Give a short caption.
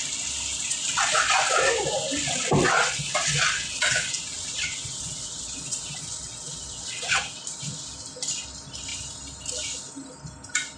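Metal tongs tossing spaghetti in a frying pan, clicking and knocking against the pan several times.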